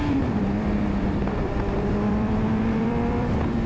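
Suzuki Hayabusa's inline-four engine running under the rider. Its pitch drops about half a second in, as the throttle eases, then holds steady at a cruising note.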